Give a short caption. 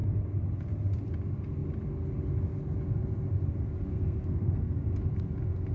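A car driving along a road: a steady low rumble of engine and tyres, with an engine hum that drifts slightly up and down in pitch.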